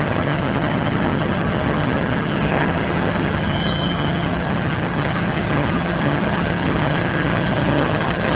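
The AIDAblu cruise ship's machinery running as she comes into port: a steady low rumble with a hiss over it and a faint hum.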